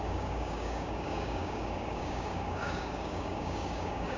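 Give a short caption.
Heavy breathing during exercise.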